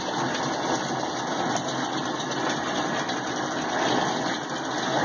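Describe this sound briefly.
A steady machine-like running noise, even and unbroken.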